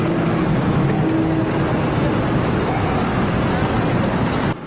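City street traffic noise: a dense, steady rumble of passing vehicles. It cuts off abruptly near the end.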